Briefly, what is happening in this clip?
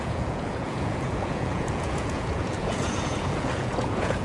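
Shallow river current rushing and lapping steadily close to the microphone, with a low rumble of wind on the microphone.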